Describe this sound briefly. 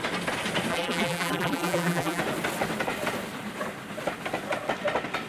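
Lancashire & Yorkshire Railway 0-6-0 saddle tank steam locomotive 51456 hauling a train of coaches past at close range, with steam hiss, exhaust beats and the rapid clickety-clack of wheels over the rail joints. The sound swells, dips briefly.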